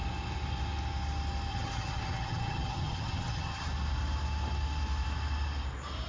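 Steady low mechanical hum in a car wash bay, with a thin steady whine that stops about five and a half seconds in.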